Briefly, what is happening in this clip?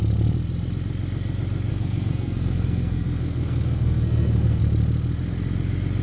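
Truck engine running at low revs while the truck is driven a short distance, its note rising and falling a few times with the throttle.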